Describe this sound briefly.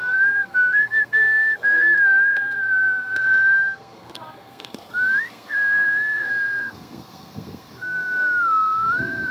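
A man whistling a tune through pursed lips: one clear, wavering high note that runs in three long phrases with short breaks between them.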